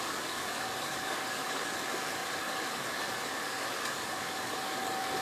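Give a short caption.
Cornflour-coated raw potato sticks going into hot oil in an electric deep fryer: the oil sizzles steadily.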